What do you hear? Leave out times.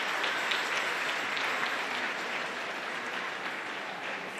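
Large audience applauding.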